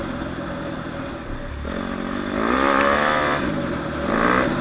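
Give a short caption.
Yamaha YZ250F four-stroke single-cylinder dirt-bike engine under way, revving up and dropping back again and again as the rider works the throttle and gears along a dirt track. A few sharp clicks break through.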